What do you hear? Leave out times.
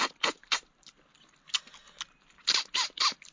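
Close-up chewing and biting into a piece of boiled catfish, with wet, crackly crunches as the teeth work through skin and small bones.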